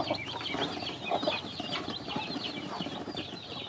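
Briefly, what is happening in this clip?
A brood of ducklings and chicks peeping continuously in rapid, high chirps while they feed, with scattered short, lower notes through it.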